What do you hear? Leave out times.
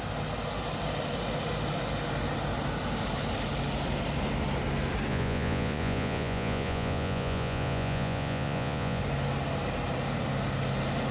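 Heavy diesel truck engine labouring uphill in a low gear, a steady low drone at nearly constant pitch that grows steadily louder as a loaded multi-axle dump truck climbs toward and passes close by.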